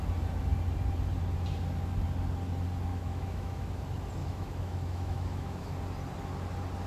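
Radio-controlled speed boat's motor whining as it runs on the lake: a thin, steady high tone over a low, steady rumble.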